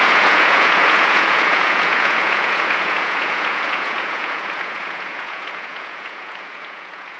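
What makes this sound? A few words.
applause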